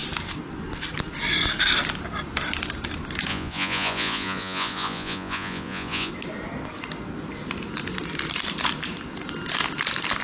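Small clear plastic parts bag crinkling as it is handled, in irregular bursts of crackles.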